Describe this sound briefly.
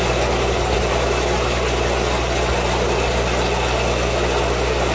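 Steady low hum with an even hiss of bubbling from the aquarium's air pump and air stones.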